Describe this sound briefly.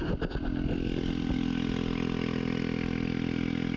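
Boat engine running at a steady speed over water.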